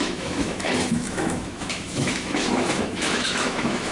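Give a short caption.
Hands handling packaging inside a cardboard box, making scattered rustling, scraping and light clicks.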